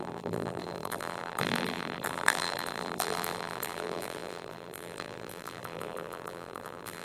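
Table tennis rally: a run of sharp, irregular clicks as the ball is struck by the paddles and bounces on the table.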